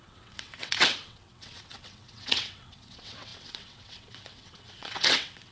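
A sellotaped envelope being opened by hand, in three short bursts of tearing and crinkling about half a second in, midway and near the end, with faint crackles of paper between them.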